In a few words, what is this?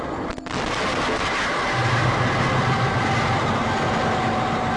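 vehicle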